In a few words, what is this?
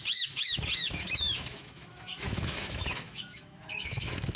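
budgerigar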